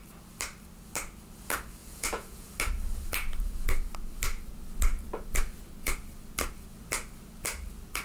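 Finger snaps from both hands, about two to three a second and varying in strength, picked up raw by a Blue Snowball Ice USB microphone with a cardioid pattern as the hands move around it to test its pickup.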